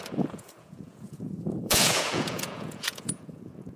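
A single loud gunshot about two seconds in, the second of two shots at a young wild boar, followed by a long echo that dies away over about a second. At the start the echo of the first shot is still fading.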